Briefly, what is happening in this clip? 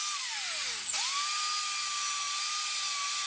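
Power tool spinning a cup brush against a bicycle frame to strip off old paint: a high motor whine with a hissing scrub, its pitch dipping each time the brush is pressed onto the tube.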